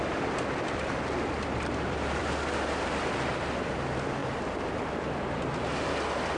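Small waves washing onto the beach, a steady rushing hiss that swells twice, over a low steady rumble.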